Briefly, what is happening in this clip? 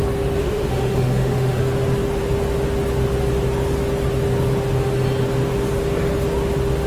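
Steady mechanical hum with a constant mid-pitched tone over a low drone, unchanging throughout.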